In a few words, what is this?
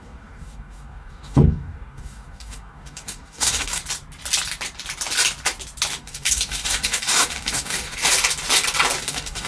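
card pack wrapper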